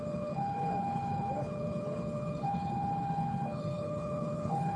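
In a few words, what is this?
crossing alarm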